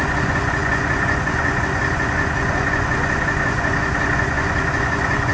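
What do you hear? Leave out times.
Fire engine's aerial ladder truck running steadily at idle, with a steady high whine over the engine hum, as it powers the extended ladder.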